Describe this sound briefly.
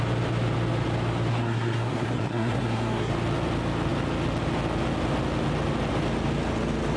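Propeller engine of a light aircraft running steadily in flight, a constant drone heard from inside the cockpit.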